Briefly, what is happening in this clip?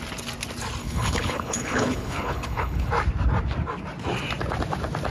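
Bully-breed dogs moving about on bare dirt close to the microphone: scattered scuffs and clicks.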